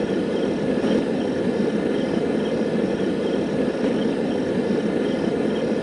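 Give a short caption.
Steady rushing roar of a cooking stove's burner under a wok.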